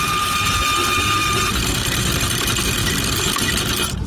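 Electric anchor windlass running anchor chain over the bow roller: a steady high motor whine that drops out a little under two seconds in, over a continuous metallic chain clatter, with a few sharp clanks near the end.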